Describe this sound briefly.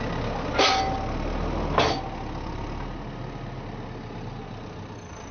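JCB backhoe loader's diesel engine running steadily, with about eight sharp clunks as its pallet forks are worked around the stone pallets.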